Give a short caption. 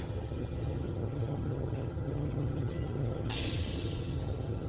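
Flush cycle of an M7 railcar toilet.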